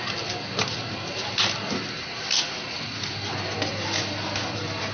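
A metal tether chain on a goat clinking and rattling in a few short, sharp bursts, the loudest about halfway through.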